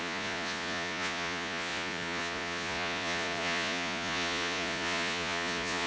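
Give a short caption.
Automatic horizontal hydraulic baling press running: a steady loud machine noise with a low hum from its motor and hydraulic pump.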